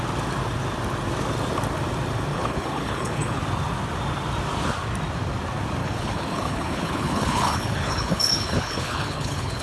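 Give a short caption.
Motor scooter riding slowly through dense motorbike and car traffic: a steady low rumble of engine and road noise that holds even throughout, with a few faint short high tones from the surrounding traffic.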